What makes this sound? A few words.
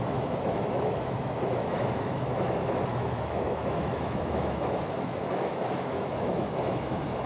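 freight train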